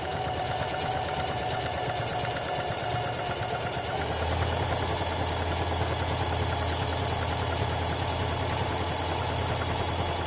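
SINGER CP6350M electric sewing machine running steadily as it sews a honeycomb stitch: a motor whine over rapid needle strokes. The machine's note shifts and deepens about three and a half seconds in.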